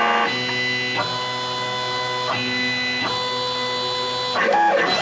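Sieg KX1 CNC mill's stepper motors whining as the axes drive a drag knife around a label outline in laminated film. The whine holds a steady pitch on each straight move and steps to a new pitch as the tool path changes direction, about every second, with a quicker flurry of changes near the end.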